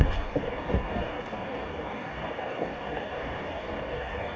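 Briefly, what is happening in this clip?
Water heard through a submerged camera.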